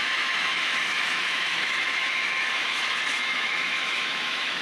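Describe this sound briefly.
Model diesel locomotives and cars running past on a model railroad, a steady whirring of small motors and wheels on rail with a thin high whine.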